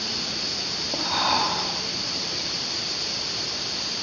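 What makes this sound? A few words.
breathing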